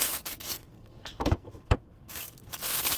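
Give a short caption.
Thin plastic bags crinkling and rustling as they are handled, knotted and wrapped, in bursts with sharp crackles.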